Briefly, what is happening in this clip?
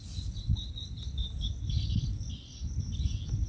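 Insects chirping in a steady high-pitched pulsing trill, over a low rumble of wind on the microphone.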